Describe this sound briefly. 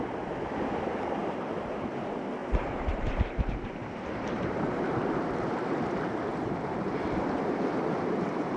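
Fast, rocky mountain trout stream rushing.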